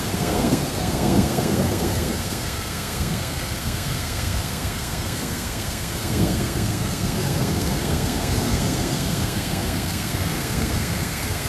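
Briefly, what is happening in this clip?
Thunder rumbling and rolling in long swells over steady rain.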